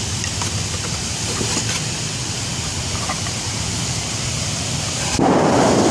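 A sudden thump about five seconds in, then a rustling that fades over about a second: a tabby cat bumping its head against the phone and rubbing its fur on the microphone.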